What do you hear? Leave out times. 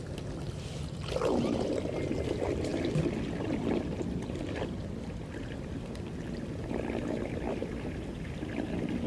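Water trickling and lapping close by.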